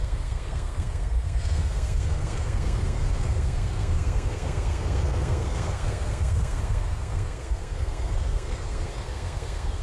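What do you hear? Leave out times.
Small waves washing and splashing against shoreline rocks, with heavy wind rumbling on the microphone.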